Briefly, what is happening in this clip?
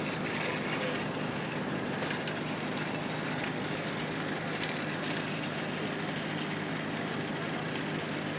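Aircraft engines running with a steady, unbroken drone and a constant low hum.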